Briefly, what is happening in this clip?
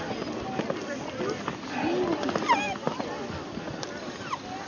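Several people talking in the background, with the hoofbeats of a pony cantering on sand underneath.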